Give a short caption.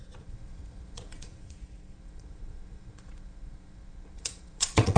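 Light clicks and scrapes of a circuit board and screwdriver being handled.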